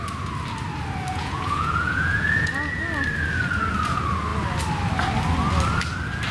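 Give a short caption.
An emergency vehicle siren in a slow wail.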